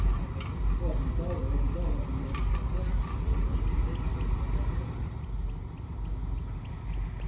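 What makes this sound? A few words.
diesel locomotive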